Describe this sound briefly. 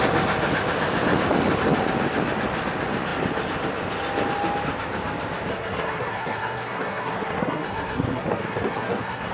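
A Class 19D steam locomotive passes close by with a loud rush of exhaust and steam. After it go the coaches, rolling past more quietly with a clickety-clack of wheels over the rail joints.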